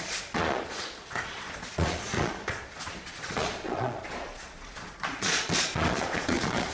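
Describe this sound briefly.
Light kickboxing sparring: boxing gloves and shin-guarded kicks landing as irregular slaps and thuds.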